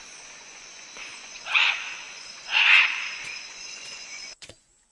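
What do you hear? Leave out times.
Four loud, harsh bird calls in two pairs over a steady, high insect drone of the rainforest.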